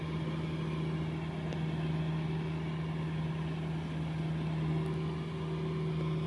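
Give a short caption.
Kubota DC70 tracked combine harvester running steadily while harvesting rice: its diesel engine and threshing machinery make a constant, even drone with one strong low tone.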